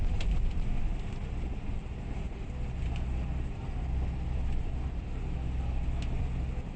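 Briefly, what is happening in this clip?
Inside a moving bus: a steady low engine and road drone, with occasional sharp clicks and rattles from the bodywork.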